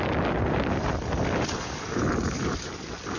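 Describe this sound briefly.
Strong wind blowing across the microphone in uneven gusts.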